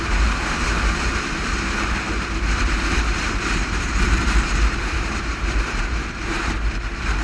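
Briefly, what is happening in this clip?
Wind rushing and buffeting over the microphone of a camera on a sport motorcycle riding at freeway speed, with the bike's engine running steadily underneath.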